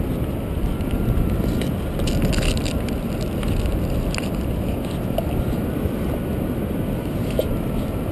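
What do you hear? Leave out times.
Steady wind rush buffeting the microphone during paraglider flight.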